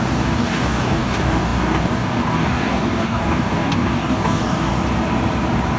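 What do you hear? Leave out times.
JCB 3DX backhoe loader's diesel engine running steadily under load as the backhoe arm digs.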